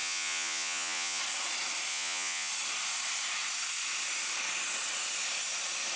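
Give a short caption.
Embraer EMB-135BJ business jet's Rolls-Royce AE 3007 turbofan engines running at idle on the ramp: a steady high turbine whine over a loud, even hiss.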